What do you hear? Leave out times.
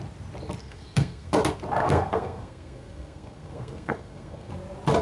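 K'nex plastic rods and connectors clicking and snapping into place as a model is put together by hand. The clicks and light rattles come at irregular intervals, a few in quick clusters.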